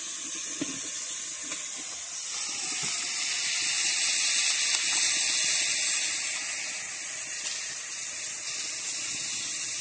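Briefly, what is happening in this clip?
Food sizzling in hot oil in a steel wok over a wood fire.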